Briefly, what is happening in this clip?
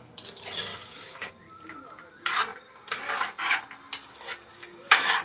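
A utensil stirring sliced okra in a pot, scraping against the pot in a series of irregular strokes.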